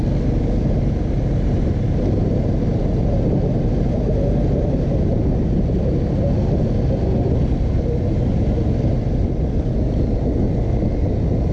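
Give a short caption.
2014 Honda CRF250L's single-cylinder four-stroke engine running steadily under way at an easy trail-riding pace.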